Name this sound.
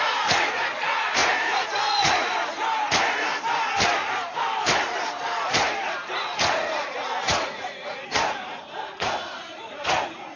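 chest beating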